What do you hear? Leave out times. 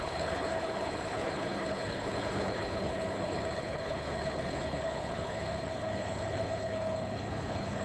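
Class 66 diesel locomotive running light past at slow speed.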